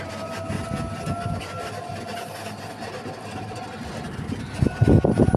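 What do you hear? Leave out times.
A moving vehicle heard from on board.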